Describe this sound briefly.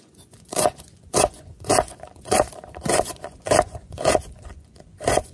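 Chef's knife cutting through a white onion and knocking on a wooden cutting board.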